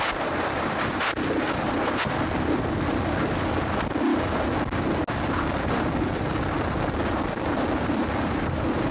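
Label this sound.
noise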